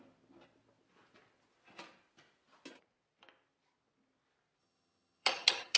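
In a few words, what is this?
table saw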